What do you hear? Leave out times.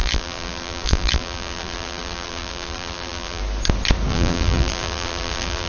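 Computer mouse button clicking in four quick pairs, each a press and release or a double-click, over a steady low hum.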